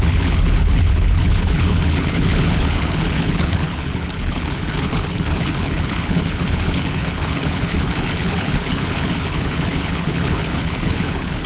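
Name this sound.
rain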